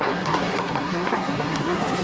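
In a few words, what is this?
tennis ball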